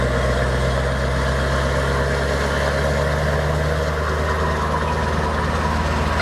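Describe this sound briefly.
Scania 164L 580 V8 diesel running through open exhaust pipes, heard from the cab while the truck pulls away.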